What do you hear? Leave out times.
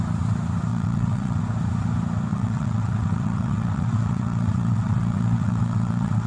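Tractor engine running at a steady speed while driving a front-mounted snow blower, an even, unchanging low drone.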